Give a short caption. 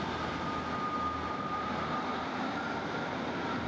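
Class 150 Sprinter diesel multiple unit running under power past the platform and away.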